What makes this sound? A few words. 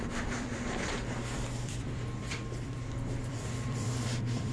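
machine hum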